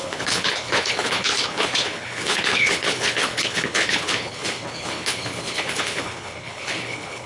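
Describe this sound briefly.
Cake batter being stirred by hand in a plastic bowl: irregular clicks, taps and scrapes of the stirring utensil against the bowl.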